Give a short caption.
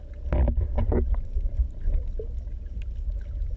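Muffled underwater sound through a GoPro camera's waterproof housing: a low steady rumble with a faint steady hum, broken by bursts of clicks and knocks.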